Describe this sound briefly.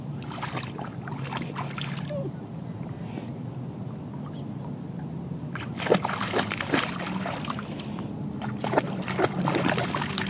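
A black Labrador wading and pawing in shallow water, splashing and sloshing in two long spells, with one sharp knock.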